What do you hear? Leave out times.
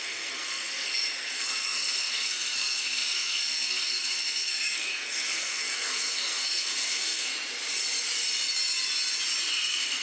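Loud, steady, rasping hiss, mostly high-pitched, with a few brief dips in level.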